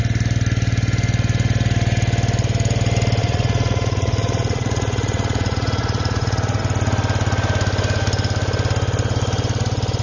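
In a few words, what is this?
lawn tractor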